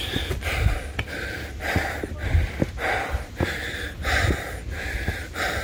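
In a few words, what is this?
breathing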